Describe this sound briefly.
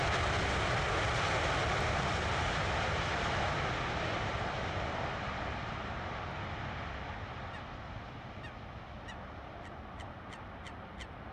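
A Boeing 777-300ER's twin GE90 turbofans passing on arrival. A high fan whine comes first.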